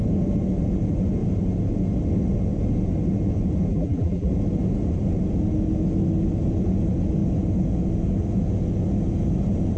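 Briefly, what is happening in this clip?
Cabin noise of a Boeing 767-300ER on the ground, heard inside the cabin: the steady low rumble of its engines and airframe, with a faint steady whine above it.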